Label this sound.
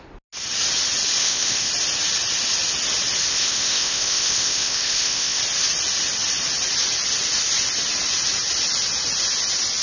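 pressure cooker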